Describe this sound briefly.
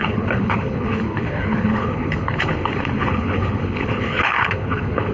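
Chandtara brand slate pencils tipped out of small cardboard boxes, clattering and rattling onto a heap of slate pencils in a plastic tray, with cardboard rustling as the boxes are handled. There are two short rattles early on.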